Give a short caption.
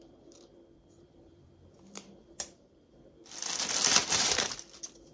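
Metal kitchen utensils being handled and unpacked on a countertop: bursts of plastic packaging rustling and a quick run of sharp metallic clicks.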